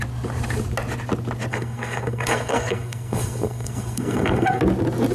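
Small clicks, rubs and knocks of hands working the last bolt out of a Harley-Davidson batwing outer fairing and pulling the fairing loose, over a steady low hum. The knocks grow louder about four seconds in.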